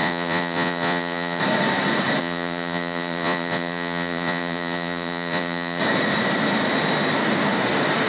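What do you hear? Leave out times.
Steady aircraft noise heard from inside an Airbus airliner's cabin: a rushing hiss with several high whining tones.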